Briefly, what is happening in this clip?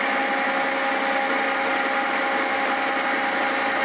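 Horizontal-spindle Cincinnati milling machine running steadily while its form cutter mills a spline into a 4340 steel axle shaft: a loud, even machine hum with a steady cutting rasp.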